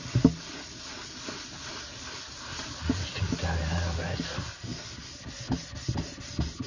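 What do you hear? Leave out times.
Very fine 0000-grade wire wool rubbed by hand over an oiled wooden box lid: a scratchy rubbing in repeated back-and-forth strokes, with scattered light clicks. This is the light rub-down between coats of finishing oil.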